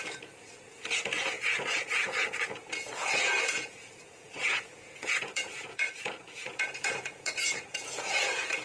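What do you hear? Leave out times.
Metal spoon stirring and scraping semolina as it roasts in a steel pan, in irregular strokes with light clicks of metal on metal. The semolina is kept moving so it turns golden without sticking or burning on the bottom.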